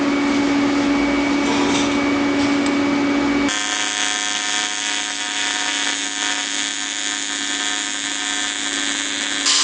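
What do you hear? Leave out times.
TIG welding small aluminum brackets.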